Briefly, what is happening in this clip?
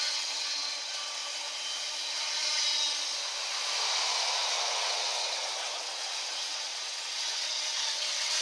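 Container freight train's wagons passing close at speed: a loud, steady rush and rattle of wheels on rail that swells and eases in slow waves.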